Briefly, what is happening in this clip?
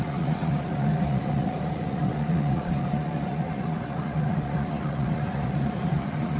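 Fiat 850 Sport's small rear-mounted four-cylinder engine running steadily at motorway cruising speed, together with road and wind noise, heard from inside the cabin. A thin steady whine runs through it.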